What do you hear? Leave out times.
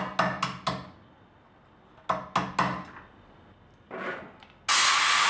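Ball-peen hammer tapping a small chisel against cast iron in quick runs of several ringing metal strikes, with short pauses between runs, chiseling the leftover thread coil of a burned-out 3/8 bolt out of a manifold hole.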